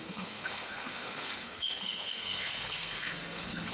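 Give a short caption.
Steady, high-pitched buzzing of a rainforest insect chorus.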